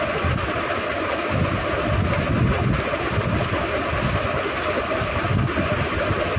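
Fingers mixing rice on a plate and chewing, heard as irregular soft low thuds over a steady background hiss.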